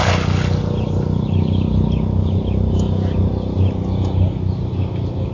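A cast net landing on the water: a short splashing hiss lasting under a second at the start. A steady low rumble follows.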